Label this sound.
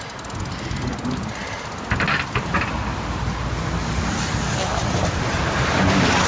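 bicycle freewheel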